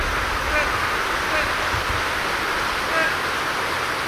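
Steady wind on the microphone outdoors: a low rumble under an even hiss, with a few faint distant voices or chirps in it.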